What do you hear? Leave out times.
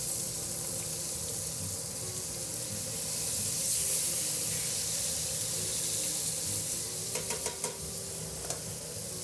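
Flank steak searing in olive oil in a hot non-stick pan.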